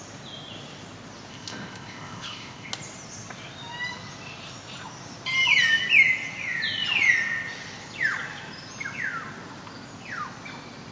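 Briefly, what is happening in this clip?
Birdsong.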